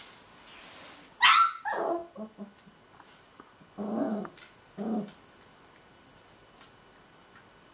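Northern Inuit puppy yapping: a sharp high yelp that falls in pitch nearly one and a half seconds in, a few short yips right after, then two short low growls around three and a half and four and a half seconds in.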